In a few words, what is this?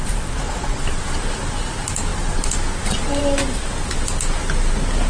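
computer mouse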